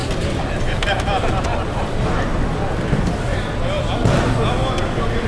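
Background chatter of people talking in a busy exhibition hall, with one sharp knock about four seconds in.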